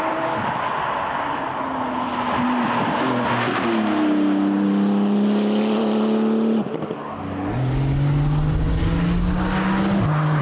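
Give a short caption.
Porsche 911 GT2 RS twin-turbo flat-six engine at racing speed, its pitch stepping up and down through gear changes as the car slows for a bend.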